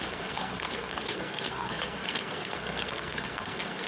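Rain on a wet outdoor arena: a steady hiss with many irregular sharp drip ticks, some landing close to the microphone. The dull footfalls of a horse trotting on soaked sand footing lie faintly under it.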